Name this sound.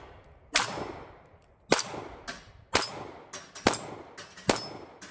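pistol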